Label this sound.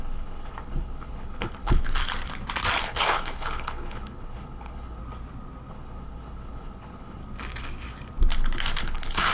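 trading cards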